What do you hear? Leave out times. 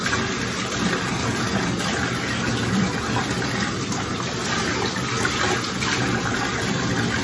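Steady spray of water from a handheld shower head in a bathtub, running over a Shih Tzu being rinsed, with a few brief knocks and splashes.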